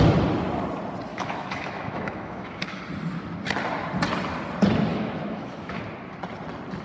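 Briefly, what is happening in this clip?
Ice rink practice noise: goalie skate blades scraping the ice.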